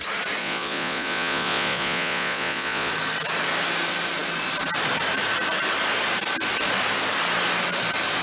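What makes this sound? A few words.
vacuum cleaner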